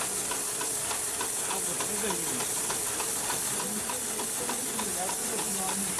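Hightex computerised pattern sewing machine stitching polyester webbing strap: a steady hiss with faint, quick ticks, over faint background voices.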